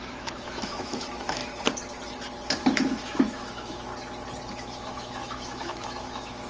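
Aquarium water trickling and dripping from the filter over a steady hum. A few short clicks and knocks come between about a half and three and a half seconds in.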